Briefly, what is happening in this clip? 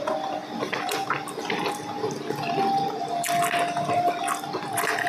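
Eating at close range: metal spoons clicking and scraping on plates, with chewing and mouth sounds, over a faint steady hum.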